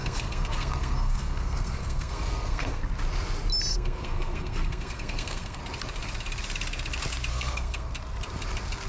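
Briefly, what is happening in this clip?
Mountain bike riding on a dirt road: tyres rolling over gravel with a steady low rumble, and the bike rattling with scattered sharp clicks and knocks over bumps.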